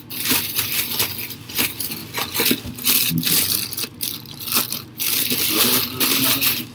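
Hands squeezing, pinching and pulling apart a lump of moist pottery clay: an irregular run of crackling, rustling squelches that cuts off abruptly near the end.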